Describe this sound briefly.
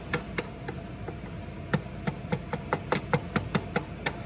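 Wooden spatula knocking and scraping against a griddle pan while scrambled eggs are chopped and stirred.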